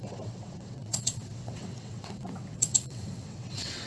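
Two quick double clicks of a computer mouse, about a second and a half apart, over near silence.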